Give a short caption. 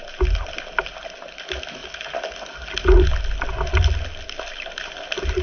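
Muffled water noise heard through an underwater camera housing as a freediver swims.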